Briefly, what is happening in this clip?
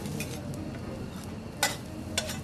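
Steel spatula and fork clacking and scraping on a hot teppanyaki griddle as garlic rice is gathered into a mound, over a steady sizzle.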